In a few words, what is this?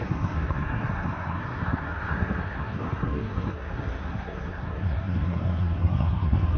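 motor grader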